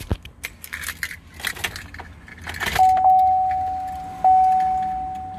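Car keys jangling and clicking at the ignition of a 2015 Chevrolet Silverado. From about halfway in, the dashboard warning chime dings three times, a little over a second apart, each ding fading away, before the engine is cranked.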